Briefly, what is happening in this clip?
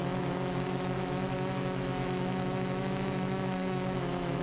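Phantom quadcopter's motors and propellers whining steadily, picked up by its onboard camera.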